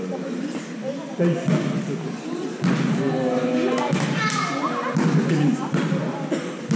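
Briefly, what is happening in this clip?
A basketball game in a large gym: the ball being dribbled in a series of short knocks on the court, under players' and coaches' voices, with the hall's echo.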